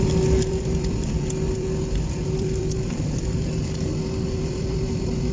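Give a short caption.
Jet airliner on its takeoff roll, heard from inside the cabin.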